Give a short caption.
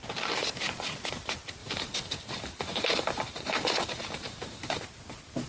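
A sheet of paper being folded and creased by hand: faint, scattered crinkles and crackles.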